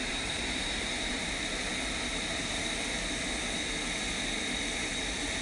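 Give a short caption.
F-35B's Pratt & Whitney F135 turbofan running at low taxi power as the jet moves along the carrier flight deck: steady, loud jet noise with a constant high whine on top.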